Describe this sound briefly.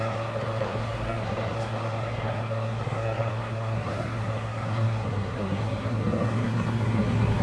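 Trains on the line.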